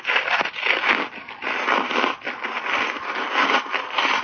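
Crunchy foam-textured reshaped ice coated in matcha powder being bitten and chewed: a dense, unbroken run of crisp crackling crunches.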